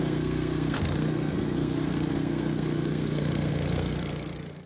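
Two-stage gas snow blower's engine running steadily, with a brief click about a second in. The sound fades out near the end.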